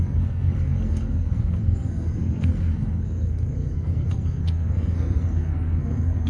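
A steady low rumble in the background, with a few faint, short clicks of someone eating with their fingers and chewing.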